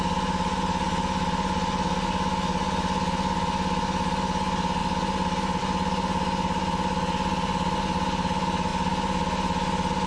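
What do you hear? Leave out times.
DIY vapour blasting cabinet running, its blast gun spraying air and water slurry onto a cast engine side cover. It makes a loud, steady hiss over an unchanging machine drone.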